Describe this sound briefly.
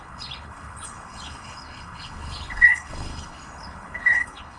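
Small songbirds, house sparrows among them, chirping with many short high chirps throughout.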